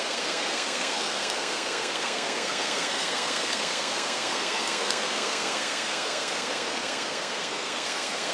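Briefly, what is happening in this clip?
Wind rustling through the leaves and branches of the woods, a steady hiss that swells and eases gently.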